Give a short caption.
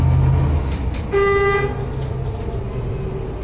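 Van Hool AG280 articulated bus running, heard from inside its trailer section.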